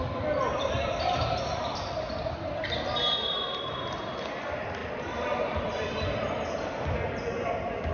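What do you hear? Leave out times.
Basketball game sounds in a gym: a ball dribbling on the hardwood floor in repeated thumps, occasional short high sneaker squeaks, and players and spectators talking and shouting.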